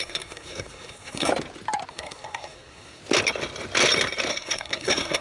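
Rustling and scuffling of a brief struggle as a cloth is pressed over a woman's nose and mouth, with small clicks and clinks, and louder, sharper rustling bursts about three and three and a half seconds in.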